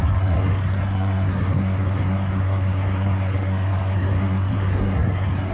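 Steady low mechanical hum under an even rushing noise.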